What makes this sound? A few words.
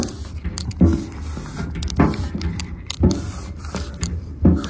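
marker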